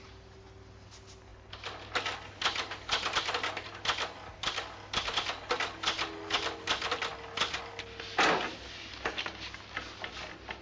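Typewriter keys clacking in an irregular run of strokes, starting about one and a half seconds in. One heavier clunk comes about eight seconds in.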